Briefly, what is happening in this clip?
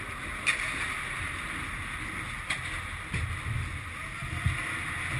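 Ice hockey play: skate blades scraping on the ice over a steady hiss, with several sharp clacks of sticks striking the puck.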